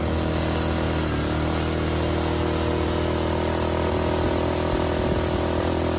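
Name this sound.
ATV engine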